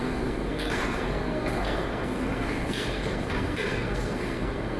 VTartsalon, Taipei - Exhibition layout
Exhibition layout, Construction, Sony PCM D50 + Soundman OKM II
Zhongshan District, Taipei City, Taiwan, 30 July, ~17:00